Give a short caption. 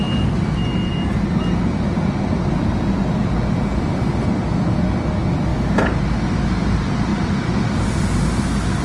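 Long Island Rail Road M7 electric train standing with a steady low hum from its equipment.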